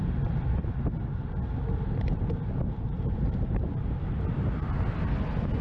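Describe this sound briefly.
Wind rushing over the microphone of a camera on a moving bicycle, with cars passing several times, each rising and fading.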